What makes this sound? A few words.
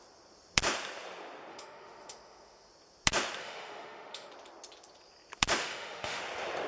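pistol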